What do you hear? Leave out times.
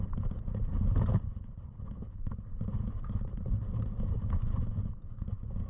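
Heavy wind rumble on the microphone during a fast downhill descent, with scattered knocks and rattles from the ride over rough ground.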